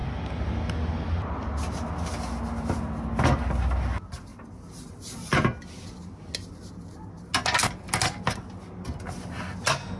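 Portable cassette gas stove being set up: sharp metal clicks and clunks as the butane canister is fitted into its compartment, several in quick succession near the end. Before that, a steady low hum with a single knock about three seconds in.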